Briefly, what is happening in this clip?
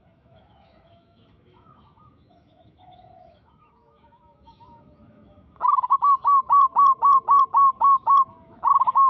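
Zebra dove (perkutut) cooing.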